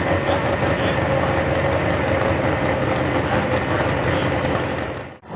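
Big-block V8 pulling truck's engine running steadily at idle, with a thin steady whine over it. The sound cuts off abruptly about five seconds in.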